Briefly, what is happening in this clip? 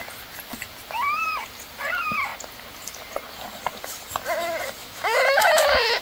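Newborn kittens mewing: about half a dozen short, thin cries that rise and fall.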